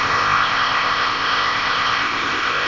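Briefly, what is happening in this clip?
Superflow 1020 flow bench running, its big commercial fans pulling air through a 12-valve Cummins cylinder head's exhaust port.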